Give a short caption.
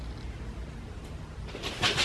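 A cat chewing on a piece of plastic.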